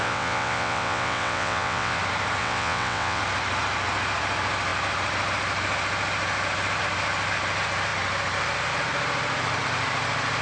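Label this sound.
motorcycle engine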